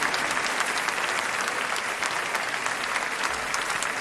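Large audience applauding steadily, a dense even patter of many hands clapping.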